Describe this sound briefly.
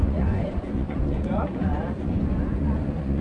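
Steady engine and road rumble heard inside the cabin of a moving coach bus, with people's voices over it.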